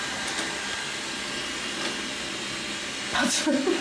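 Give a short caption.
Robot vacuum running steadily while it sweeps and maps the rooms on its first run.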